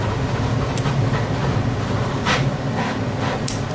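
Small handling sounds of tweezers and a plastic thermistor plug at the Elegoo Neptune 4 Plus hotend's circuit board: a few light clicks, then one sharp click near the end as the plug is pushed into its socket, over a low steady hum.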